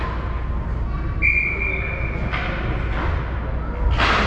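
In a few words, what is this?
whistle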